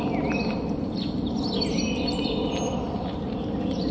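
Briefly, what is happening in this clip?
Songbirds chirping and singing over a steady low outdoor background rumble.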